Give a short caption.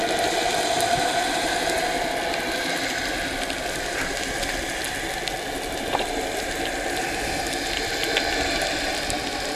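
Underwater ambient noise picked up by a camera in its waterproof housing.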